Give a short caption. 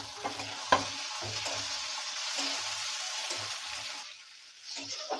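Sliced onion and capsicum sizzling in hot oil in a metal karahi as they are stir-fried, with a metal spatula scraping and knocking against the pan.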